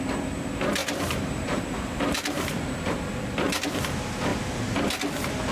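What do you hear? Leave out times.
Universal Instruments 6241D axial-lead component inserter running at slow placement speed.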